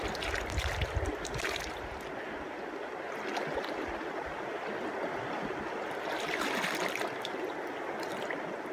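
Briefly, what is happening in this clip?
River water running steadily past the bank.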